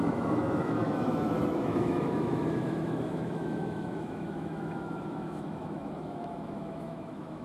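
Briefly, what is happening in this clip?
Road vehicles on a country road: a low steady engine hum.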